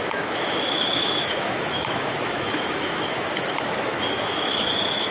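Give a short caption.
Night insects calling in dense jungle. One steady, high-pitched trill runs throughout.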